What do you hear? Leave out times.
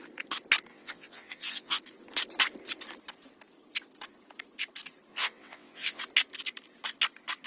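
Plastering trowel and float scraping and working render basecoat on a wall: an irregular run of sharp scrapes and clicks.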